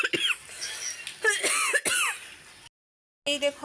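Birds calling outdoors: a few short, arched calls at the start and another burst of them about one and a half to two seconds in. The sound then cuts off abruptly.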